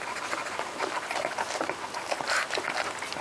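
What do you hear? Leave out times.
Twelve-day-old Shih Tzu puppies and their mother moving together at close range: small puppy squeaks and snuffling over many soft, irregular clicks and rustles.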